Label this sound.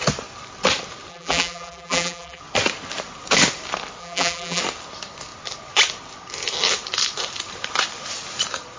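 chopping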